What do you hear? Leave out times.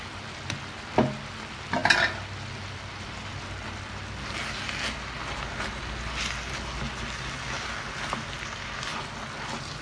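Minced-meat filling sizzling steadily in a large frying pan as a wooden spatula stirs and scrapes it.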